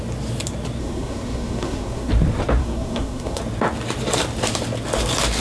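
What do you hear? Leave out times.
Cardboard trading-card hobby boxes being handled. After a quiet start there are light taps, clicks and rustling as the boxes are picked up, slid and set down.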